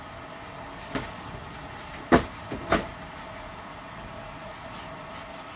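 Kitchen knife slicing watermelon on a cutting board: a handful of short knocks and clicks, the loudest pair about two and a half seconds in, over a faint steady hum.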